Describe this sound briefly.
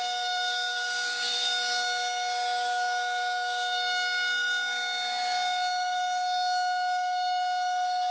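Federal Signal 2001-SRN 12-port electromechanical siren sounding its steady alert tone, swelling and fading slightly as the horn rotates.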